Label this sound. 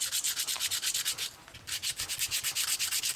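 spray can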